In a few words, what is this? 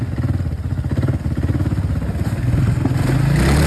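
ATV engine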